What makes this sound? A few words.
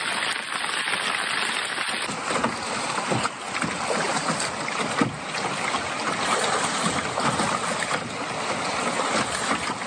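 river rapids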